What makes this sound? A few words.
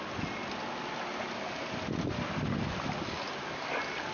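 wind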